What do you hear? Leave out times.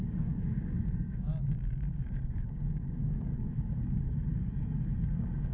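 Wind rushing over a bicycle-mounted action camera's microphone during a downhill ride at about 30 km/h, heard as a steady low rumble.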